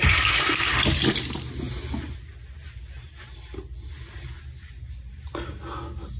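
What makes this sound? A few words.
water tap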